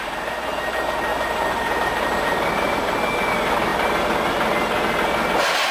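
Stainless-steel twin-shaft mixer running: a steady mechanical noise with a faint thin whine. Its deeper part drops out about five and a half seconds in.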